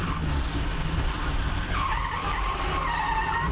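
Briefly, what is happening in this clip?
BMW E36 325i's 2.5-litre straight-six engine heard from inside the cabin while drifting.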